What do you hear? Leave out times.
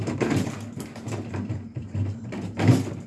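Stand-up bags of frozen fruit chunks crinkling and rustling as they are handled.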